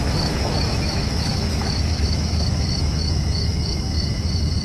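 Crickets chirping in a steady, even rhythm of several chirps a second, over a low background hum.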